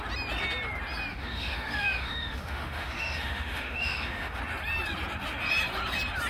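A large flock of gulls calling on the water: many short, harsh cries overlapping without a break, with a steady low rumble underneath.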